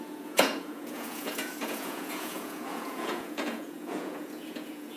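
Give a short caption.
Metal spatula scraping and clanking on an iron tawa as a ragi roti is turned and lifted off.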